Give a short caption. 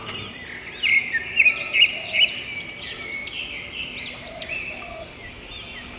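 Small songbirds chirping and twittering in bursts of quick, high notes.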